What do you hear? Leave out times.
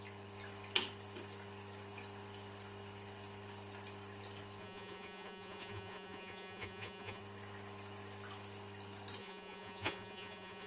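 Tormek T-8 wet grinder running with a steady electric-motor hum, its stone turning through the water trough.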